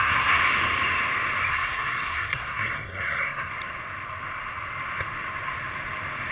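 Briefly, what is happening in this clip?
Wind rushing over the microphone of a paraglider pilot's camera in flight, swelling and easing in slow waves, with a few sharp knocks.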